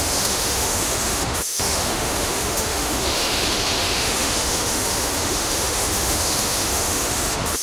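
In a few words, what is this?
rain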